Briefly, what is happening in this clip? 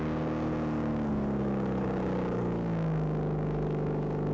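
Nissan Sentra 1.8-litre four-cylinder engine running with no exhaust fitted, straight from the open flange, just after a cold start.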